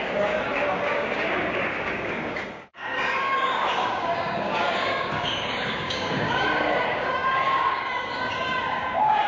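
A basketball bouncing on a hardwood gym floor during play, with voices echoing in a large gymnasium. The sound drops out abruptly for a moment about a third of the way in, then resumes.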